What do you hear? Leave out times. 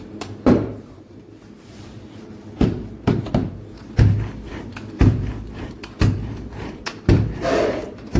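Rolling pin rolling out laminated dough folded around ghee on a wooden table.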